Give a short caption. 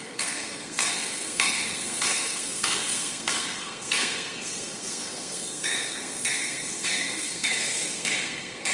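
Toilet paper production line machinery running in a steady din.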